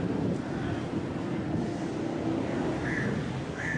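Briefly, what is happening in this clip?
Street ambience of steady traffic, a low engine hum running throughout.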